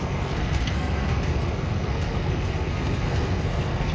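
Tanker truck's engine and tyres heard from inside the cab while driving through a road tunnel: a steady, loud low rumble.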